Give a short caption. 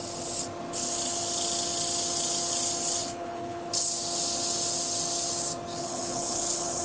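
Abrasive paper, 100 grit, sanding a boxwood bud vase spinning on a wood lathe.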